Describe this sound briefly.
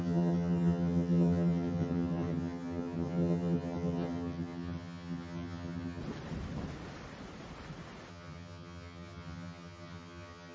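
Heavy rain falling steadily with thunder rumbling.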